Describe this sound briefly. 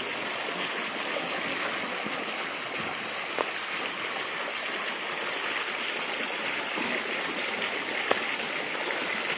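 Water pouring from a jet into an ornamental pond, a steady splashing rush of flowing water.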